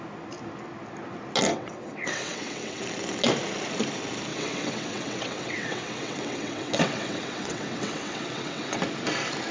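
Plastic pop-it fidget spinners whirring with a steady hum as they spin on a table. Three loud sharp clicks and a few smaller ones come from the spinners being handled and flicked.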